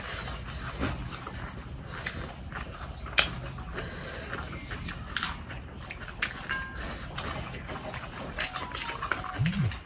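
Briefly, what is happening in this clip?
People eating singju, a Manipuri raw-vegetable salad, by hand: faint chewing and crunching with scattered small clicks of fingers and food on a steel plate.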